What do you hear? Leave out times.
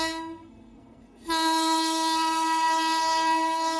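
Indian Railways electric locomotive horns sounding in a series of blasts.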